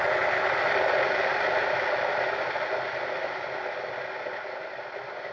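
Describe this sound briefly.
Electric kettle heating water.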